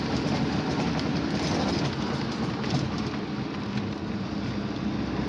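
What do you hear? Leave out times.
Steady engine and road noise heard from inside a moving vehicle's cabin.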